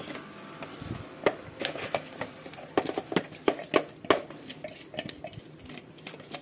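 Light, irregular taps and scrapes of a spatula and a plastic chopper bowl against a mesh sieve, with soft squishing as minced onion is scraped in and pressed to drain its juice.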